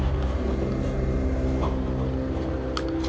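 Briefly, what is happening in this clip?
Someone clambering up through a hole onto rubble, with a few scattered scrapes and knocks, over a steady low drone of several pitches that runs underneath throughout.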